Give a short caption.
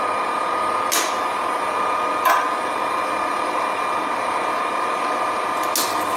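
Fumeo hd 2000 16mm film projector humming steadily, with a few sharp clicks from its controls.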